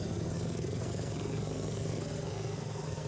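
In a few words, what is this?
vehicle engine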